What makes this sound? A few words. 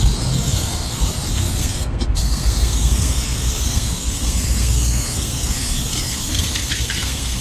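spray paint can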